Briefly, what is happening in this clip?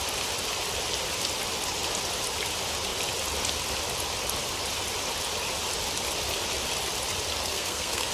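Steady rain falling on a hard surface: a continuous even hiss with scattered sharper drop ticks.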